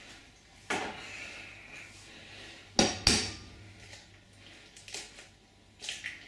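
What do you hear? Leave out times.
An egg knocked against the rim of a metal mixing bowl.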